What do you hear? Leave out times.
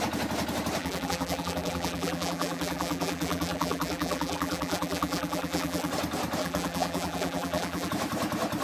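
Stationary diesel engine running steadily under load, belt-driving a chaff cutter whose flywheel blades chop green fodder, with a fast, even beat.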